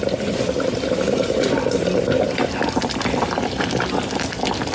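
Pots of food simmering on an electric stovetop, including chicken flour meatballs in sauce: a faint, steady bubbling with small ticks and pops.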